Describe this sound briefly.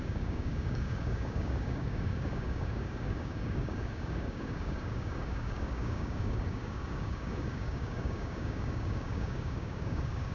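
Car driving steadily along a gravel road: a constant low rumble of engine and tyres on gravel.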